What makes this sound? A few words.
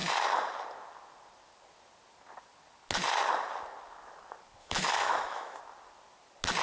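pistol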